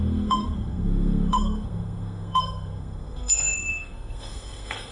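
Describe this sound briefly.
Workout interval timer counting down.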